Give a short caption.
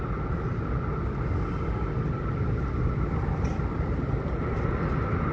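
Low rumble of an unseen light-rail train in the station tunnel.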